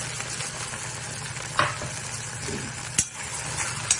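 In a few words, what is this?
frying food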